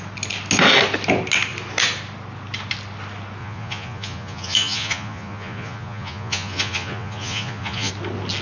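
Hand tools on an engine block: a steel socket on a long extension bar clinks and knocks as it is fitted onto an earth strap bolt, with a run of quick clicks later on as a ratchet is fitted and worked to tighten it. The loudest knocks come in a cluster a second or two in.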